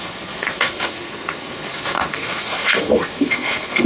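A handful of soft, scattered clicks and taps from handling the wooden pointer and the paper chart on the wall.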